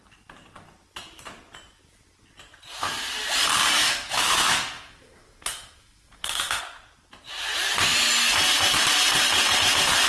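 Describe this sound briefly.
Stanley cordless drill driving a screw into a chrome wall fitting in repeated bursts.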